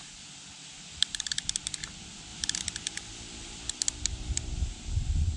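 Bursts of small, sharp, high clicks coming in quick irregular runs, a few clicks at a time, then a low rumble swelling near the end.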